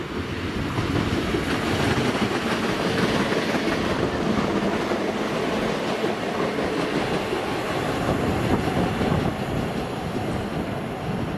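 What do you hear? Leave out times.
A train running past on the rails.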